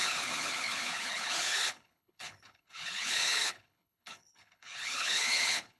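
Battery drill cutting a 30 mm hole through a boat's hull. It runs steadily for about two seconds and cuts out, then restarts twice in short runs with brief blips between, the motor speeding up each time. The battery is going flat halfway through the hole.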